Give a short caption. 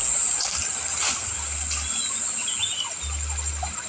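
Steady high-pitched chirring of insects in the rice fields, with scattered faint crackles from a small burning straw-and-grass fire and occasional low rumbles.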